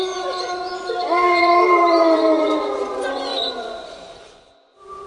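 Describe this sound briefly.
Several wolves howling together in chorus.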